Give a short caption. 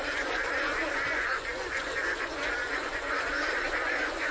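A large flock of domestic ducks quacking continuously, many calls overlapping into a steady chatter.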